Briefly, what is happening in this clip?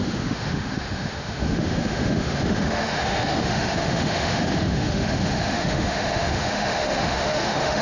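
Large multirotor agricultural spraying drone with 75 cm propellers hovering low and close.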